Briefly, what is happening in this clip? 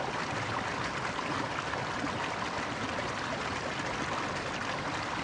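Merced River running: a steady, even rush of flowing water.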